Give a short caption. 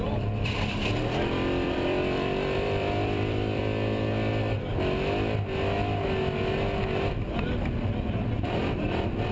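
In-cabin sound of a V8-engined BMW E36 rally car driven hard on a stage: the engine pitch repeatedly climbs as the car accelerates and falls back when it lifts or shifts, over steady road and tyre noise.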